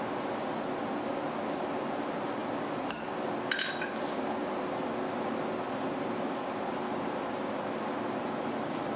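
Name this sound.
hammer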